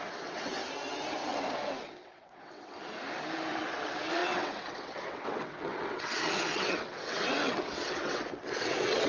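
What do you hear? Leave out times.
Electric quad's QS180 motor whining, rising and falling in pitch with the throttle, as the spinning tires spray gravel and sand.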